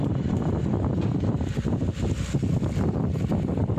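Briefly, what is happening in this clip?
Wind buffeting an outdoor microphone.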